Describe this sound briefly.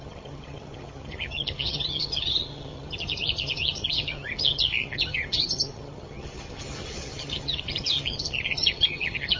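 A songbird singing.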